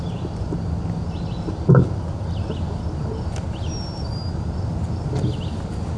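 Outdoor ambience with birds chirping faintly, short calls repeating about once a second, and a single dull thump about two seconds in.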